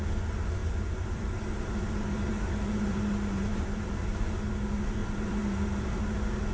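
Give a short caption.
Engine and road noise of a moving bus, heard from inside.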